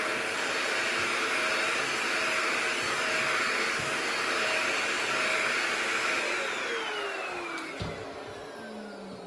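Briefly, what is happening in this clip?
Handheld Dustbuster vacuum switched on, spinning up quickly, and running steadily as it picks up swept crumbs from the floor.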